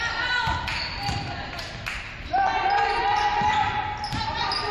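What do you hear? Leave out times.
A basketball bouncing on a hardwood gym floor during play, with players' voices calling out across an echoing gymnasium.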